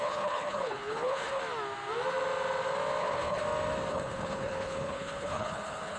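FPV quadcopter's electric motors and propellers whining steadily. The pitch dips sharply twice, about a half and one and a half seconds in, as the motors slow, then holds roughly level.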